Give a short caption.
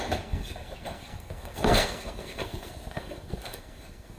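A long cardboard shipping box being torn open by hand.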